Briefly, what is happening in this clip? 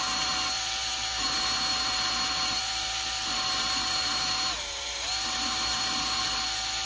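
Power drill running at low speed, spinning a suction-cup lapping tool that turns an intake valve against its seat with lapping compound.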